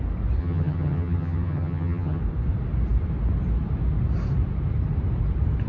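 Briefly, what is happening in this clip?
Outdoor park ambience: a steady low rumble, with a few faint, short high chirps now and then.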